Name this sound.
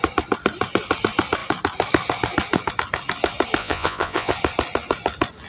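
gold pan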